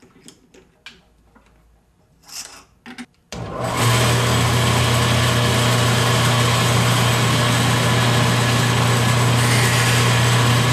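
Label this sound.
drill press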